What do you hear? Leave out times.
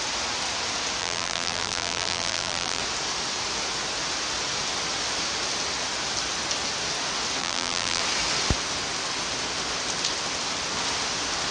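Heavy rain falling steadily, an even hiss of rain on surfaces.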